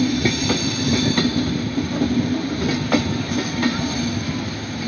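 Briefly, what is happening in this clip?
LHB passenger coaches rolling past on their bogies: a steady wheel-on-rail rumble with scattered clicks over the rail joints.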